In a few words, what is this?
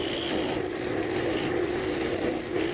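wood lathe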